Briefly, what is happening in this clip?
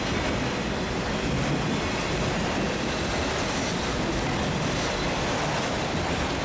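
Freight train of enclosed autorack cars rolling past at close range: a steady rumble of steel wheels on the rails with clickety-clack, and a faint high wheel squeal now and then.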